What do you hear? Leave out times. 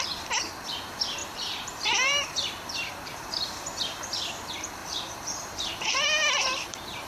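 Domestic cat chattering at birds: rapid runs of short, high chirps and clicks.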